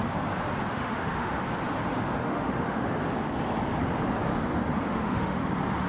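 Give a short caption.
Bell Boeing V-22 Osprey tiltrotor flying overhead.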